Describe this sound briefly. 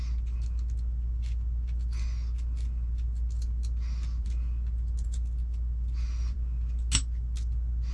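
Small plastic and metal parts of a Team Associated RC10T kit being handled and fitted by hand: scattered light clicks and brief scrapes as ball studs go onto the suspension arms.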